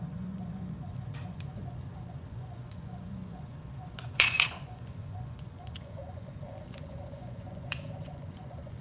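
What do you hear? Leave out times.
Small metallic clicks and ticks of a hex key and steel screws being worked on the cylinder head of an OS 46AXII two-stroke model engine.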